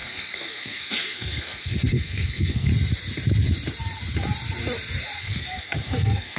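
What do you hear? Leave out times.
Outdoor hillside ambience: a steady high hiss under irregular low rumbling bumps of wind buffeting the microphone.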